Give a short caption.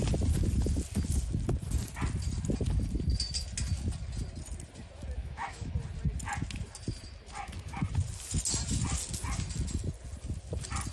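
Hooves of a young horse thudding on soft dirt in an irregular rhythm as it gallops loose around a pen.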